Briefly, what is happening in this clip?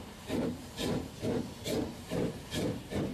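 Narrow-gauge steam tank locomotive pulling away under steam.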